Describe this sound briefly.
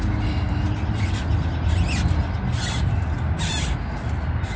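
Brief scattered squeaks and scrapes of hand work on a rear shock absorber's lower mount and its rubber bushing, over a steady low rumble.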